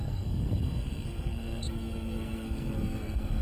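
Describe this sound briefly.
Wind buffeting the microphone, with the hum of a Dynam Waco RC biplane's electric motor and propeller flying past.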